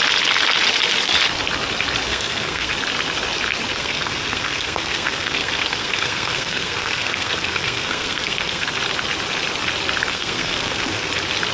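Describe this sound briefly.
Chicken drumsticks frying in hot oil in a clay pot.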